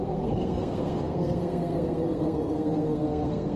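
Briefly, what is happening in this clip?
Inside the cabin of a 2014 Nova Bus LFS hybrid-electric bus under way: the Allison EP40 hybrid drive gives a pitched electric whine that rises and falls with road speed, over the rumble of the Cummins ISL9 diesel and the road.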